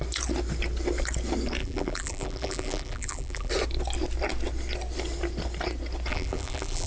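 Close-miked chewing of crispy fried popcorn chicken: irregular sharp crunches between softer wet chewing, with a louder burst of crunching about six seconds in.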